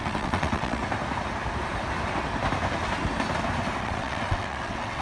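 Indian Railways LHB passenger coaches passing at speed: a steady rolling rush of steel wheels on rail with a low rumble and a few scattered clicks.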